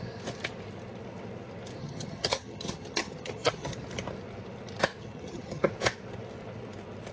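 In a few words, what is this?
food preparation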